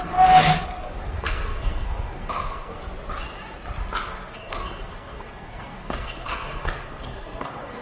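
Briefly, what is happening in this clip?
A pickleball rally: the hard plastic ball popping off paddles and bouncing on the court in a string of sharp pops at uneven spacing.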